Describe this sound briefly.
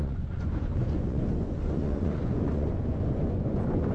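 Steady wind buffeting the microphone of a skier's camera on the way downhill, a low rumbling rush, with skis sliding on packed snow mixed in.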